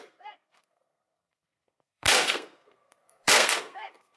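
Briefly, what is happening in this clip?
Four shots from an FK BRNO PSD pistol chambered in 7.5 FK, in two pairs.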